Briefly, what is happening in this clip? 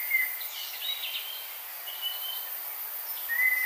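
Several small birds chirping and twittering, a busy stream of short calls and quick rising and falling notes that comes and goes in loudness.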